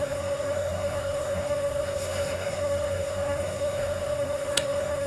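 Steady electrical tone and low hum, with a single short click about five seconds in.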